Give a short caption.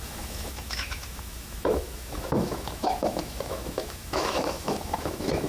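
Plastic LEGO parts bags being handled and opened.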